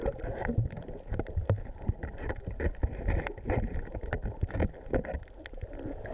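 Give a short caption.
Sea water gurgling and sloshing close to the microphone.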